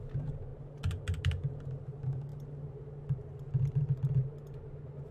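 Typing on a computer keyboard: irregular runs of keystroke clicks, over a low steady hum.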